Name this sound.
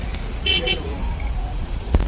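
road traffic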